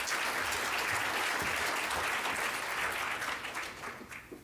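Audience applauding at the end of a talk: dense clapping that holds steady for about four seconds, then dies away near the end.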